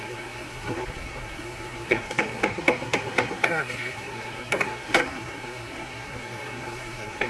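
Metal clicks and knocks of a flywheel being turned and pushed against the back of the crankshaft as its holes are lined up with the three studs: a quick run of light clicks, then two sharper knocks just past halfway, and a couple more clicks near the end, over a steady hum.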